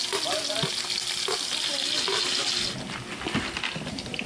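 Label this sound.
frying food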